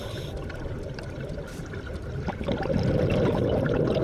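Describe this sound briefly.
Scuba diver's exhaled bubbles and regulator breathing heard underwater through a GoPro's waterproof housing.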